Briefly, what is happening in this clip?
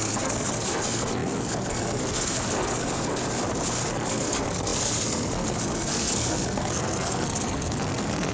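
Inflatable boat running at speed: a steady low motor hum under heavy wind buffeting on the microphone and the rush of water off the hull.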